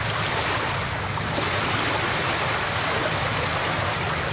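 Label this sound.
ocean waves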